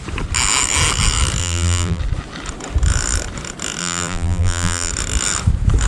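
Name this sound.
fishing reel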